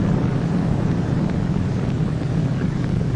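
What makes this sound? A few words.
aircraft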